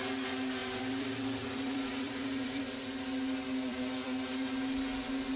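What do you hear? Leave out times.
Home-built H-frame quadcopter's four brushless motors and propellers humming steadily at one pitch while it hovers.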